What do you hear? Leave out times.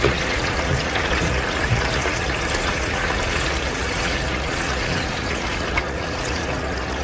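Water gushing steadily from a hose into a part-filled plastic bucket, churning and splashing: flush water being run through a central heating radiator, coming out brown with sludge.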